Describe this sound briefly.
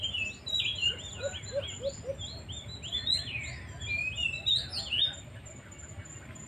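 Birds calling outdoors.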